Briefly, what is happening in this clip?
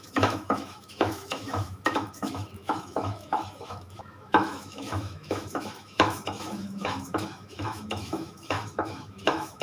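A wooden spatula stirs and scrapes split urad dal and moong dal around a non-stick kadai in quick, irregular strokes, roasting the lentils in a little oil.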